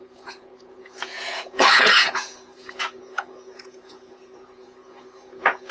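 A person coughs once, loudly, a little over one and a half seconds in, just after a short breath. A few light clicks and taps follow as a glass lens element held in a suction cup is handled and touched with a cleaning swab, several of them near the end.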